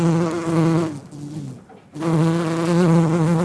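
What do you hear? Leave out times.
Bumblebee buzzing in flight.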